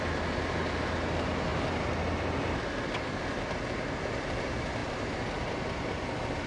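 Steady engine and road noise of a moving vehicle, heard from on board, with a low hum that eases off about two and a half seconds in.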